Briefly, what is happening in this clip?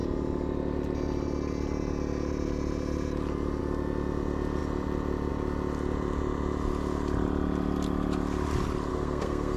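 Steady machine drone at a fixed pitch, unchanging in level.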